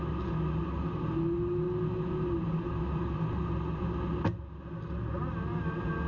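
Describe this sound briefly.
Steady low rumble of engine and airflow noise inside a KC-135 Stratotanker's boom pod during air refueling.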